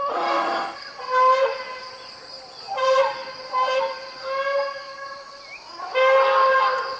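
Elephants trumpeting: a series of loud horn-like calls, some opening with a rising note, each held for about a second, the loudest near one and a half seconds in and near six and a half seconds in.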